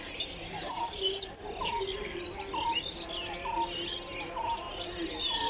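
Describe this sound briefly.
Many birds chirping and twittering together in a morning chorus.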